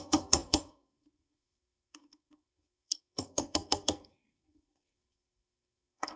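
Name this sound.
hammer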